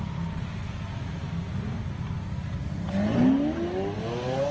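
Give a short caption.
Supercar engines pulling away.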